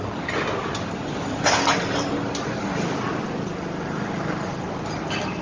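A steady engine hum with a few short sharp knocks, the loudest about one and a half seconds in.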